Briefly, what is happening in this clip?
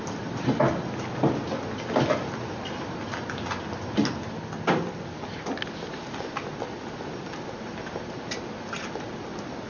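Six-week-old western gray squirrel suckling at a feeding-syringe nipple.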